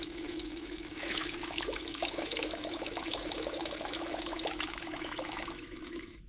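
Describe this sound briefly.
Bathroom sink tap turned on and running.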